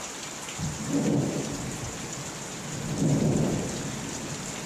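Steady rain with two rolls of thunder, the first about a second in and the second about three seconds in, each swelling and fading over roughly a second.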